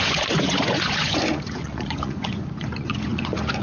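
Water splashing and dripping, busiest in the first second and a half, then lighter drips with a few small knocks.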